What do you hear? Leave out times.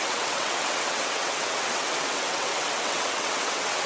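Rushing whitewater of a fast mountain river running over rocks.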